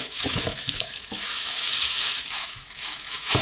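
Tissue paper rustling and crinkling as it is pulled out of a paper gift bag, with a few soft handling knocks, the clearest near the end.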